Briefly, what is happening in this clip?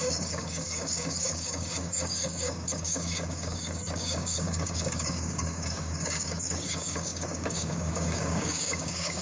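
Caterpillar 320C excavator's six-cylinder diesel engine running steadily at a low, even pitch.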